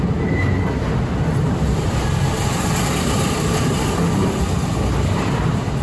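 Long Island Rail Road bilevel passenger cars rolling past at low speed: a steady rumble of steel wheels on the rails.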